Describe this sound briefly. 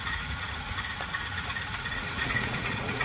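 Model freight train running past on the layout.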